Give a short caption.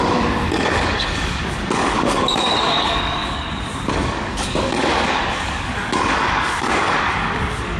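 Tennis ball being hit back and forth in a rally.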